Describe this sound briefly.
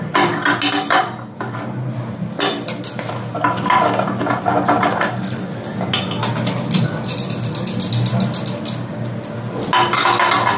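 Metal clinking and rattling as tap fittings and a flexible supply hose are handled and worked under a washbasin.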